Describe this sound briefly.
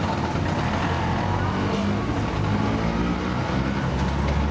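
Three-wheeler auto-rickshaw (tuk-tuk) ride heard from inside the open passenger cab: the small engine runs steadily, its note rising and falling as it changes speed, over constant road and traffic noise.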